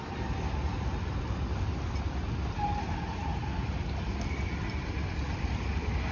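Low, steady rumble of city street noise, with no distinct events.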